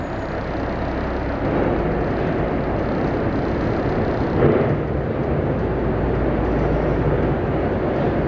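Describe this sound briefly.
Sightseeing boat's engine running with the rush of water along the hull.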